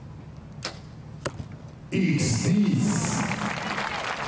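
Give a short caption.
A compound bow shot.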